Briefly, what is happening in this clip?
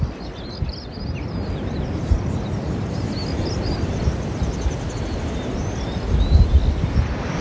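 Wind rumbling and buffeting the microphone in gusts.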